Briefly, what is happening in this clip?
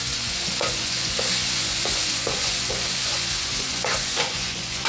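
Minced pork sizzling in a nonstick frying pan, stirred with a wooden spatula that scrapes and knocks against the pan.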